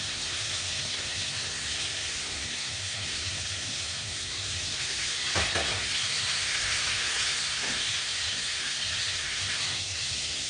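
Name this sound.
frying food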